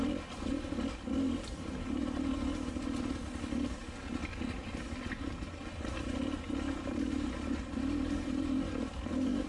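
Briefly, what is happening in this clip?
Dirt bike engine riding on and off the throttle.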